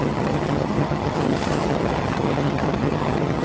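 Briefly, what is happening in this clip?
Steady rush of wind on the microphone over the rumble of a train running at speed, heard from an open carriage window.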